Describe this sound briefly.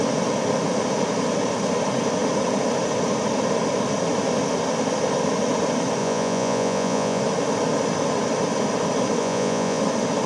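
Backpacking gas canister stove burning at full flame: a steady, even rushing hiss from the burner.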